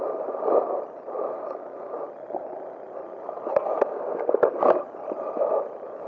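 Rustling handling noise from the angler's jacket and hands against a chest-mounted camera as fly line is hauled in by hand. A few sharp clicks or taps come about three and a half and four and a half seconds in.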